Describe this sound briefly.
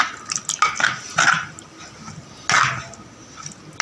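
Metal spoon stirring a thick fish curry in an earthenware pot, clinking and scraping against the pot's wall in several sharp, irregular strokes.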